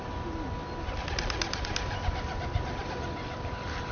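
Outdoor ambience with birds calling: low, curving calls early on and short, high chirps in the second half. A quick run of sharp clicks comes about one and a half seconds in.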